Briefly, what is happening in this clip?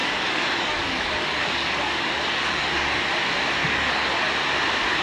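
Steady rushing of water churning against a lake freighter's steel hull as it sits in a lock.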